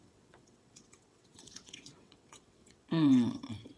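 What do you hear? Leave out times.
Close-miked eating sounds: chewing with scattered wet smacks and clicks of the mouth.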